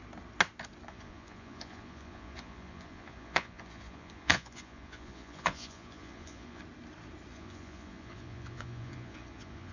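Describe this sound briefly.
About a dozen sharp, irregularly spaced clicks and taps of hard plastic and small tools as an HP 15 laptop is being taken apart by hand, over a steady low hum.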